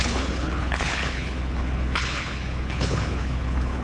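Roller hockey play: inline skates and sticks scraping and knocking on the rink floor in a few short bursts, with dull thumps, over a steady low rumble.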